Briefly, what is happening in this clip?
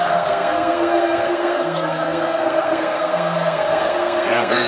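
Basketball game sounds in an arena: a ball dribbling and sneakers squeaking on the hardwood over a steady hum.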